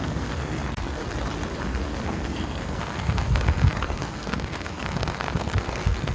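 Steady rain falling, heard from under an umbrella, with irregular low rumbling thumps that are loudest about three and a half seconds in.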